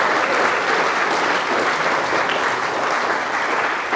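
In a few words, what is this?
audience applause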